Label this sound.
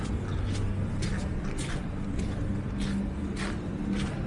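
traffic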